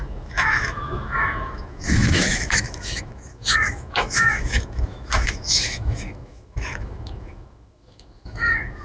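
Short, harsh bird calls repeating in clusters. A single loud knock comes about two seconds in, with a few sharp clicks of cookware around the wood-fired stove.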